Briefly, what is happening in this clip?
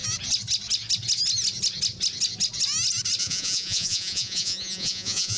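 Bird-lure recording of sooty-headed bulbuls (kutilang) calling in noisy, agitated chatter, mixed with sunbird and prinia calls. It is a dense, unbroken tangle of rapid high calls, the kind of track played to draw other small birds in.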